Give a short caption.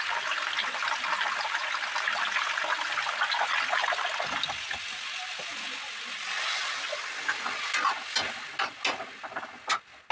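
Vegetables frying in a pan: a steady sizzle with repeated knocks and scrapes of a spoon stirring them.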